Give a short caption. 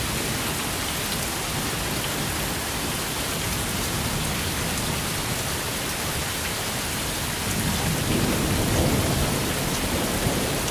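Steady rain falling during a thunderstorm.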